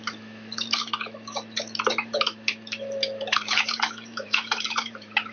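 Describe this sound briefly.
Backhoe loader's diesel engine running steadily, with irregular sharp knocks and rattles of soil clods and stones as the bucket digs out the pile hole.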